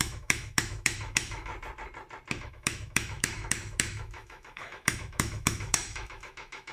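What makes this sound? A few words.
hammer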